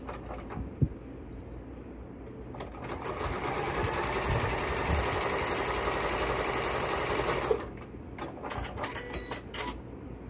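Domestic sewing machine stitching a seam through quilt block pieces. It starts about two and a half seconds in, runs steadily for about five seconds with a fast even needle rhythm, and stops abruptly. A few light clicks come before and after it, as the fabric is handled.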